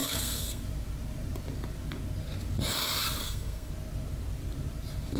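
Cross-stitch floss drawn through 14-count Aida canvas, three stitches about three seconds apart: each a sharp tick of the needle through the fabric, then a short hissing swish as the thread is pulled taut.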